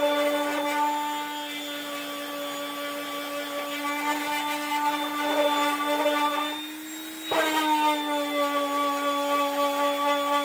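Electric random orbital sander running steadily on a painted steel VW Beetle decklid, with a constant motor whine and the rasp of the pad on the paint. About six and a half seconds in it quietens and its pitch rises slightly. A sharp knock follows, and then the whine settles back to its usual pitch.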